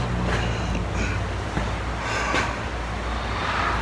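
A low, steady machine hum with a few faint small ticks and knocks.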